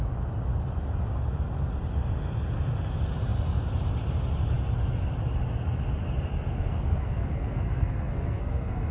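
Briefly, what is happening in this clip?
AC-130 gunship's four turboprop engines at takeoff power: a steady low rumble and propeller drone.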